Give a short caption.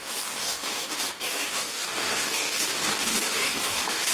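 Lightweight polyamide jacket with a foil-like lining rustling and crinkling as it is crumpled and stuffed into its own pocket: a steady crinkly rustle full of small crackles.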